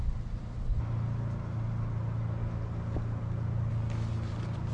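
Wind buffeting the microphone, then from about a second in a steady low engine hum. Near the end, thin rice paper crackles as it is peeled off the inked fish.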